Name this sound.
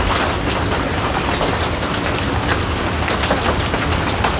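rain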